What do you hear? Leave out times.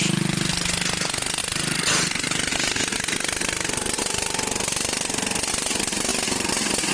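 Small garden tractor engine running steadily as the tractor is driven around.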